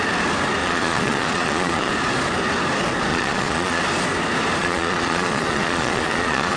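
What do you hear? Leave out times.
A long freight train of tank wagons running past at speed: a steady, loud rumble of wheels on the rails with a thin, steady high wheel squeal over it and a couple of brief higher squeaks.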